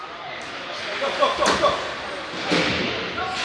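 Ice hockey game sound in an indoor rink: skates scraping on the ice and a few sharp knocks of sticks, puck and boards, with voices in the background.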